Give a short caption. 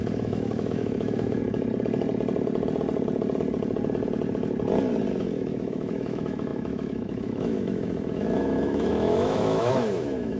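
A two-stroke chainsaw runs at low speed.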